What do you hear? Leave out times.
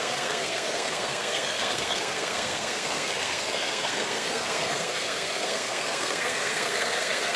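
Water washing and splashing over a rocky shore edge, a steady rush with no pause.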